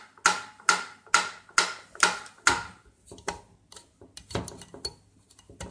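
GEWA mechanical pyramid metronome ticking steadily, a sharp click a little more than twice a second, seven beats in all. The ticking stops about two and a half seconds in, followed by scattered soft clicks and rattles as the metronome is handled.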